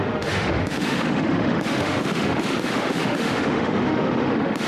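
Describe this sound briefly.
Aerial fireworks shells bursting in a dense, continuous barrage.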